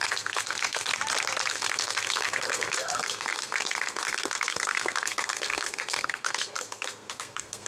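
A small audience applauding, individual hand claps distinct and irregular, thinning out and fading near the end.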